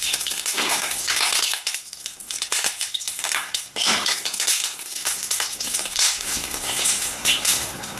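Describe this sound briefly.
Sizzling and crackling from a small nonstick frying pan heating on a gas burner, dense with little spits and pops throughout.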